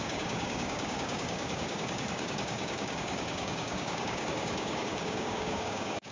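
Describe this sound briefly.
Multi-head computerised embroidery machine stitching: a loud, fast, steady clatter of many needle heads running at once.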